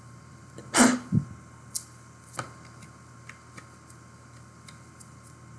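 Sports trading cards being handled on a table: a short scraping rustle and a low thump about half a second in, then a few light clicks and taps.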